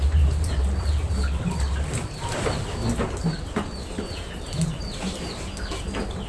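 Chickens calling around the house: many short, high, falling chirps in a quick run, over a steady hiss.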